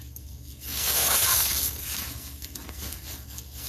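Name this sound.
sponge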